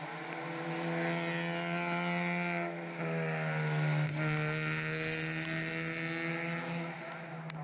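A four-cylinder club race car's engine, revving higher as it approaches under power and shifting up once about two and a half seconds in, then passing close about halfway through, its pitch falling as it goes by.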